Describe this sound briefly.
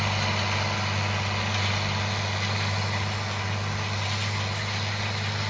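Case IH 9130 four-wheel-drive tractor's diesel engine running with a steady low drone while pulling a tillage implement across the field.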